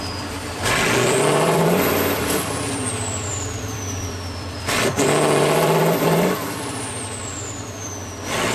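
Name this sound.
truck engine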